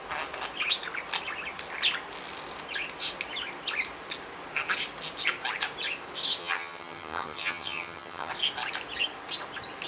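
Budgerigar chirping and chattering: a run of short, irregular chirps.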